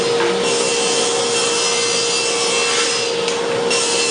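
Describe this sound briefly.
Table saw running and cutting 3/4-inch plywood into drawer parts, a steady sawing noise with a constant hum underneath.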